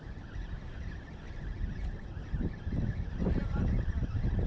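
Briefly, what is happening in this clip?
Wind buffeting the microphone in uneven low rumbles that come and go in gusts.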